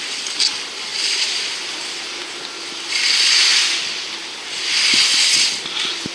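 Skis scraping and swooshing on spring snow as a skier turns through moguls, a hissing swell on each turn, about four in a row every second and a half or so.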